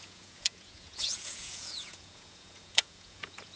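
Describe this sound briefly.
Fishing tackle at work: scattered sharp clicks from a baitcasting reel and rod, with a few short swishes, as a topwater frog lure is cast and worked across the water. A faint steady hum runs underneath.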